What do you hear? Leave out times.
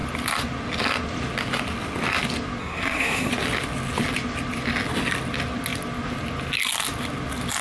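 Ridged potato chips bitten and chewed.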